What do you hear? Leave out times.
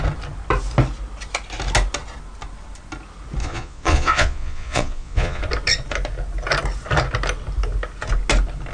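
Hand-cranked die-cutting machine rolling a plate sandwich with a steel die and cardstock through its rollers.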